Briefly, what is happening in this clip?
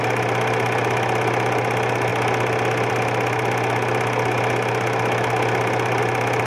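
Super 8 film projector running steadily: a constant mechanical hum and whir with no change in pitch or level.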